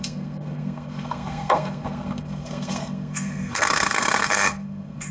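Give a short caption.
MIG welder laying a row of short stitch welds along the steel seam of a car's front wing.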